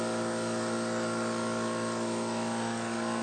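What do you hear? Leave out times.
A machine motor running with a steady, even hum.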